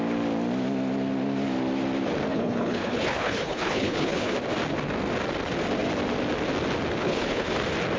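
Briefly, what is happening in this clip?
Dirt bike engine heard from the rider's seat, revving up and down over and over as the rider works the throttle and gears. Under it runs a steady rush of wind noise.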